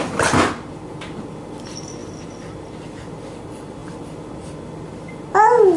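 A short breathy rustle at the start, then about five and a half seconds in a young baby gives one short coo that slides down in pitch.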